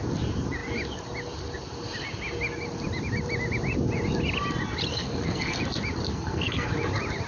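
Black swan cygnets peeping: a steady run of short, high cheeps that rise and fall in pitch, several a second, over a low background rumble.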